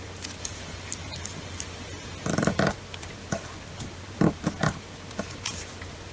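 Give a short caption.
Square origami paper being folded and creased flat by hand: scattered sharp crinkles and taps.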